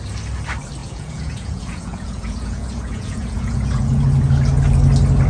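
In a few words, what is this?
pond water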